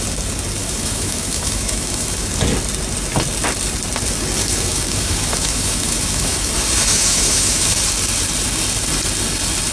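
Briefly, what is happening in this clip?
Soy sauce sizzling in shiitake mushroom caps grilling on a mesh grill over a gas flame.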